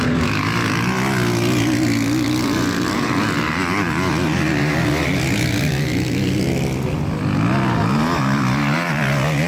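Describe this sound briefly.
Motocross bike engines revving around the track, their pitch rising and falling again and again as the riders accelerate and shift through the gears.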